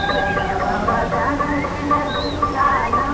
Nullatanni, Munnar, Kerala, India - dawn in Munnar - over the valley 2
dawn in Munnar - over the valley 2
6 November, ~06:00